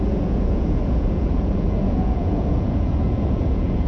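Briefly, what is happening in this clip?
Vintage 1927-built Sydney 'red rattler' single-deck electric train running through an underground station: a loud, steady rumble of wheels and motors.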